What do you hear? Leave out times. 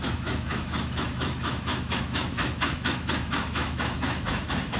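Norfolk & Western 611, a 4-8-4 steam locomotive, working hard, its exhaust beating in a rapid, even rhythm that grows louder as it approaches. Under it runs the steady low drone of the diesel locomotives pulling the grain train alongside.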